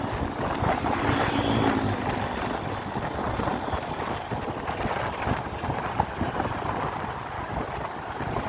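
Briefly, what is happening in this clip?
Wind buffeting the microphone over the steady running of a motor scooter's engine and tyre noise while riding on the road.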